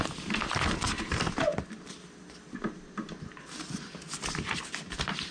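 Sheets of printed paper rustling and crackling as they are handled and turned over.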